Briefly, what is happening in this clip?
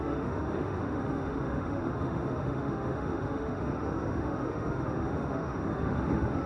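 Steady drone of an ATR 42-500's twin turboprop engines and propellers, heard from inside the cockpit, with a constant rush of noise and faint high steady whines.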